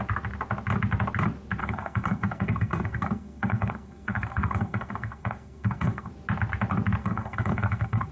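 Typing on a Cooler Master SK622 mechanical keyboard with TTC low-profile red linear switches: fast runs of key clacks in bursts, with short pauses between them.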